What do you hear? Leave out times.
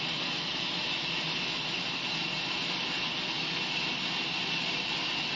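Sawmill band saw running and cutting lengthwise through a log: a loud, steady, unchanging noise.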